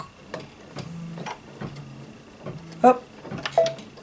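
Light taps and soft rustling of hands placing and smoothing fabric on a hooped embroidery stabilizer, with the machine stopped.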